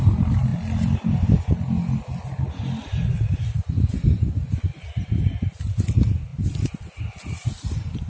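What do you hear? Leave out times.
Wind buffeting the microphone in an open field.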